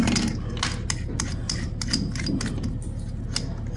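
Irregular small metal clicks and taps as a hole saw arbor is worked by hand into the jaws of a DeWalt joist driller's keyed chuck.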